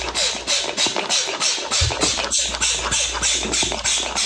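Rapid, even swishing, about four or five strokes a second, as a handheld object is waved back and forth close to a phone microphone, over a faint low hum.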